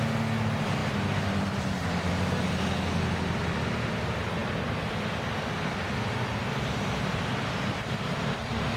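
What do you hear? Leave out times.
Motor vehicle engine running close by amid traffic noise, its low drone shifting in pitch.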